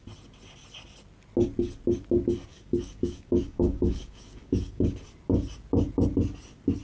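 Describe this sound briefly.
Marker pen writing on a whiteboard.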